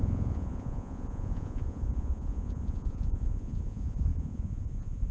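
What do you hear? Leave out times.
Mercedes C270 CDI's five-cylinder turbodiesel engine running under load with road noise, heard from inside the cabin, the revs rising and falling as the car is driven hard.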